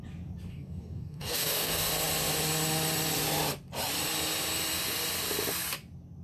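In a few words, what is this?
cordless drill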